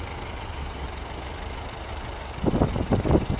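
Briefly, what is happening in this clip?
Small vintage farm tractor's engine running slowly under load as it climbs a steep trailer ramp.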